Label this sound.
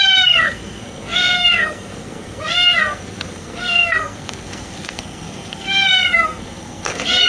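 kitten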